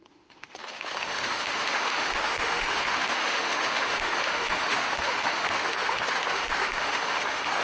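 Large audience applauding in a concert hall: the clapping starts about half a second in as the last guitar note dies away, swells within a second, then holds dense and steady.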